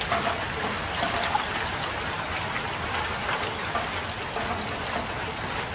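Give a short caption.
Soft, steady rain with a patter of drops and trickling water.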